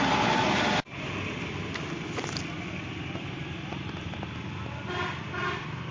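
Loud traffic noise beside lorries on a road, with a few steady horn-like tones in it. It cuts off abruptly about a second in, leaving a quiet low outdoor hum with faint distant voices near the end.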